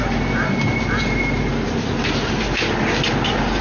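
A few light taps and paper rustles as a plastic ruler and pen are set down on pattern paper, mostly a couple of seconds in, over a steady low hum.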